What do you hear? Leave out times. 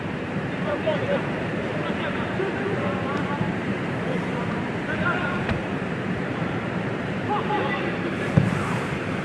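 Football players shouting calls to each other across the pitch.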